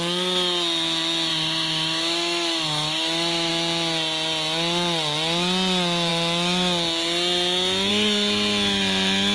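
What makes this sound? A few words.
chainsaw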